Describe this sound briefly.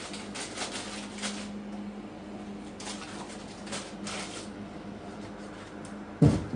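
Cardboard cartons and snack packets being handled: scattered knocks, taps and rustles.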